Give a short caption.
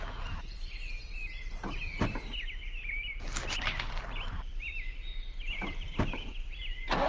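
Small birds chirping steadily in the background, with a few sharp plastic clicks and taps, mostly in close pairs, as toy chili peppers are set down into a plastic toy trailer.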